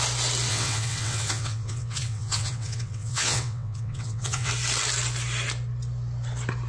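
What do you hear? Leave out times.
Hands handling lock-pick packaging and a clear plastic case: a few short plastic crinkles and rustles.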